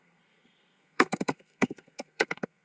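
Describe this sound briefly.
Computer keyboard keystrokes.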